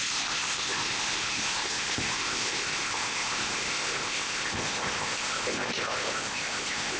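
Water running and dripping through the cave, an even, steady rush with a few faint knocks scattered through it.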